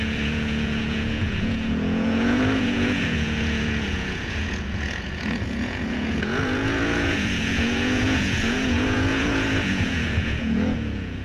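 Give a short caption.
Race quad (ATV) engine heard from on board.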